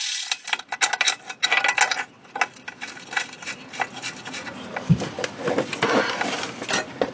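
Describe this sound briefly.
Metal clicks, clinks and scrapes of bolts, a hand tool and an aluminum A-arm guard as the guard's mounting bolts are loosened and the guard is handled.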